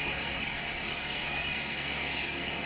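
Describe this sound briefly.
2012 LML Duramax 6.6-litre V8 turbodiesel idling steadily through an unmuffled 5-inch straight pipe with an 8-inch axle-dump tip, in its warm-up after a cold start.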